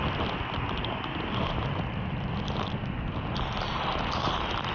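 Sgwd yr Eira waterfall in heavy flood, heard from behind the falling water: a loud, steady, deep rush of pouring water, with a few small ticks on top.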